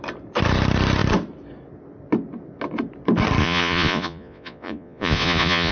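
Three bursts of rapid mechanical rattling, about a second each, with scattered sharp clicks and knocks between them, from hardware being worked on at the antenna mount.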